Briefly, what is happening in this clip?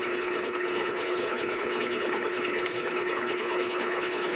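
Clausing Metosa 24-inch by 120-inch engine lathe running under power, a steady mechanical whine.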